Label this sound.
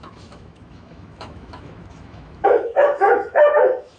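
dog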